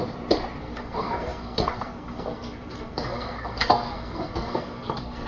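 Raw chicken pieces being tossed by a gloved hand in a stainless steel bowl to coat them in dry seasoning: irregular soft wet slaps and rustles of the meat, with small clicks against the bowl.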